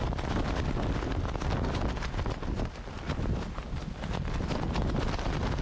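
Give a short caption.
Strong typhoon wind buffeting the microphone.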